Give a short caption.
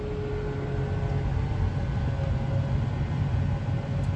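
Tractor engine running steadily with a low rumble and a faint steady whine as the tile plow is dropped into the ground.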